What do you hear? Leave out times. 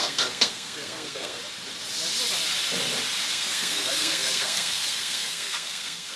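Stir-frying in a commercial kitchen: a few metal clanks of utensils on the pan.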